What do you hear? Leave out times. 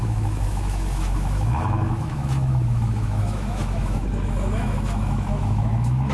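A Dodge Charger's V8 engine running and blipped several times, its pitch rising and falling with each rev.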